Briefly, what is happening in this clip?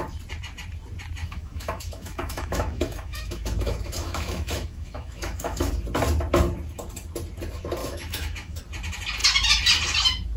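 A cockatiel pecking and nibbling at pumpkin in a dish: a stream of small beak clicks and pecks.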